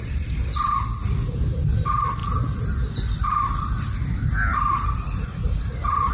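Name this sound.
bird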